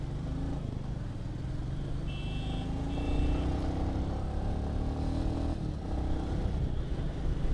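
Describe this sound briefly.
Motorcycle riding in city traffic.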